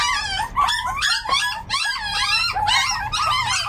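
Several young, still-nursing puppies whining and crying at once, a steady run of overlapping high-pitched cries rising and falling: hungry pups waiting to be fed.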